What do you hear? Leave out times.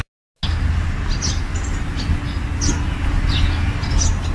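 Small birds chirping in short, repeated calls over a low outdoor background rumble.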